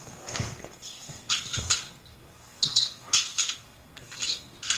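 Small toy vehicles being handled on a leather sofa: irregular clusters of soft clicks, taps and scrapes.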